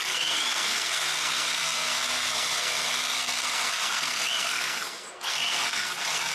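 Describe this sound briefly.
Corded electric carving knife running as it cuts through a foam case insert.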